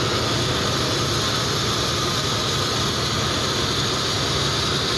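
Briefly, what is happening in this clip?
Large vertical band saw running and cutting through a big log, a steady machine drone with blade hiss.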